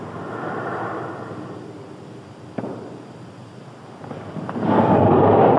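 A karate roundhouse kick: the swish of the karate uniform swelling over about a second to a loud peak near the end, as the kick reaches the belt held up as a target.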